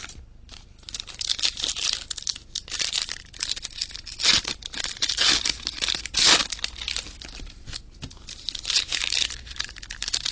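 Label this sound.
card pack wrapper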